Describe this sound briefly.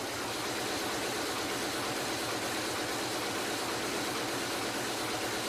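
Power loom weaving tartan cloth, running with a steady, even mechanical noise at a constant level throughout.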